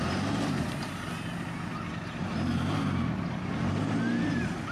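A vehicle engine revving up and easing off three times over a steady outdoor hum.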